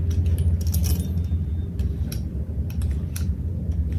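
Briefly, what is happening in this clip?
Small metal blade pressing and scoring into thick slime, giving scattered soft sticky clicks.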